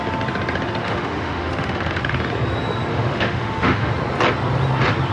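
Fireworks going off: a dense, continuous crackling rumble of many bursts. From about three seconds in, several louder sharp bangs follow roughly every half second.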